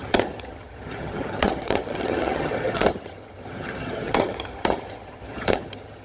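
Aerial fireworks shells bursting in the sky: about eight sharp bangs at uneven intervals, some in quick pairs.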